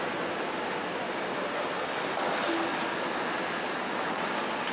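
Steady wash of noise from excavators working a demolition site heard from afar, with no clear engine note, and a single sharp clank about two seconds in.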